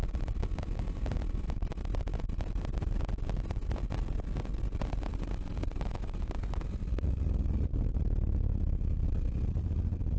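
Steady low roar of wind buffeting and tyre and road noise at a bumper-mounted camera on a 1992 BMW 325i sedan driving at track speed, with constant crackling buffets over it.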